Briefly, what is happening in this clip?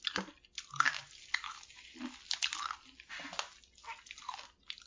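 Close-miked crunching and chewing as spicy marinated raw crab is bitten and eaten from the shell, with many sharp crunches in quick runs.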